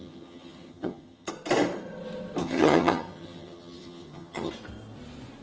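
Expandable metal wire kitchen shelf rack clinking and rattling in a few short bursts as its two sliding wire sections are pulled apart and pushed together to adjust its length.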